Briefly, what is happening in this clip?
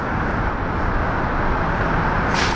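Steady road traffic noise of cars passing.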